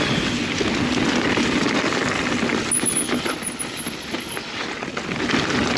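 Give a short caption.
Mountain bike riding a rough trail: a continuous rattle and clatter of tyres over rocks and roots, chain slap and frame knocks, with many sharp knocks.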